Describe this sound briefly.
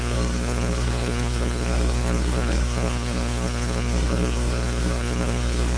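Steady electrical hum with hiss and nothing else, unchanging throughout: the empty sound track of silent archive news film.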